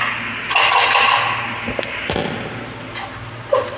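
Light knocks and rattles of a plastic toy truck being pushed and moved across a hard tabletop: a quick cluster about a second in, then single sharp clicks a little after two seconds and near the end.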